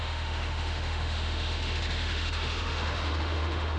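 Morooka MK70 crawler tractor driving up and passing overhead, its diesel engine running with a steady deep hum. The noise swells as the machine comes close.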